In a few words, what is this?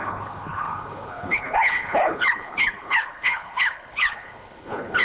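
animal call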